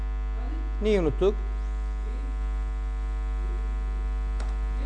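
Steady electrical mains hum with many overtones on the recording. A short spoken utterance comes about a second in, and a single sharp click comes near the end.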